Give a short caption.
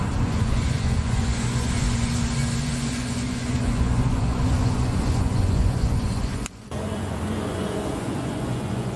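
Engine and tyre noise of a moving road vehicle climbing a winding highway, its engine note slowly rising and falling with speed.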